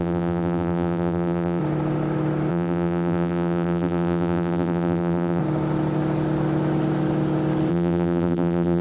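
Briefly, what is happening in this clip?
Fk 12 Comet light biplane's engine and propeller droning steadily in flight, a constant pitch that grows gradually louder as the aircraft approaches.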